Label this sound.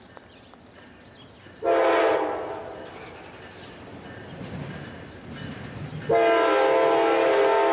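train horn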